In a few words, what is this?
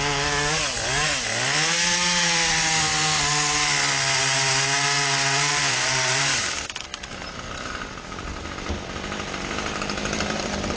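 chainsaw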